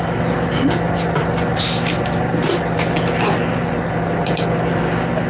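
Scattered light clicks and taps from hands working below the counter, some in quick pairs, with a brief rustle about one and a half seconds in, over a faint steady hum.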